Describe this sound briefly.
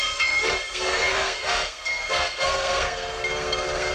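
Grand Trunk Western No. 4070, a 2-8-2 steam locomotive, blowing its whistle over a steady hiss of steam: two short blasts.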